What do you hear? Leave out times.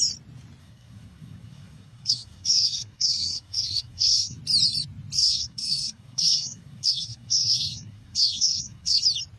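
Songbird nestlings begging in a ground nest.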